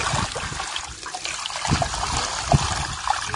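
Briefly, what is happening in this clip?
Water splashing and sloshing in a metal pot as live fish thrash and a hand moves among them, with scattered small knocks against the pot.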